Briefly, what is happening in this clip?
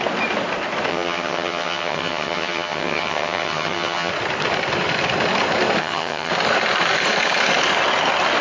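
Model railway locomotive and coaches running on the track.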